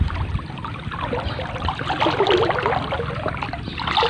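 River water sloshing and splashing around two men standing chest-deep in it as they feel for fish by hand, with small uneven splashes throughout.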